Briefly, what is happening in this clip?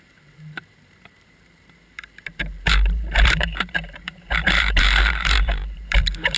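Muffled sound picked up by an underwater camera: a faint steady whine and low hum with scattered clicks and soft low thumps.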